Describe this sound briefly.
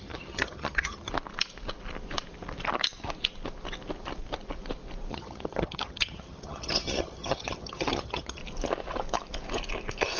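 Close-miked biting and chewing of shrimp and fish coated in chili sauce, a dense run of sharp clicks and crackles.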